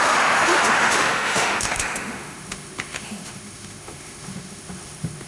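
Audience applauding, fading out about two seconds in, then a quiet room with a few faint clicks and taps.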